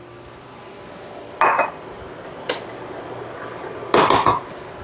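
Kitchenware clinks and clatters: a ringing clink about one and a half seconds in, then a quick cluster of clatters near the end, as a ceramic bowl, stainless pan and utensils are handled for plating pasta.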